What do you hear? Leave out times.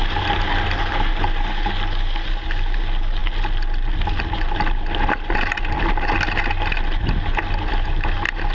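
Mountain bike rolling over a loose gravel trail, picked up by a camera mounted on the handlebars: a continuous rumble of tyres on stones with constant rattling clicks from the bike and mount.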